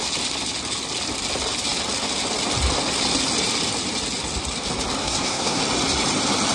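Gravel sliding and pouring out of a tipped wheelbarrow onto a gravel bed: a steady rushing rattle of stones that runs on evenly.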